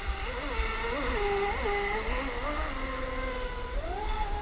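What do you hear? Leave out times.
Electric RC boat's Neu 2230 brushless motor whining as it runs across the water.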